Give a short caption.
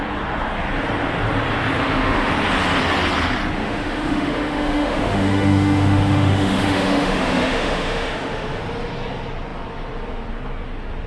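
Cars driving past on a city street.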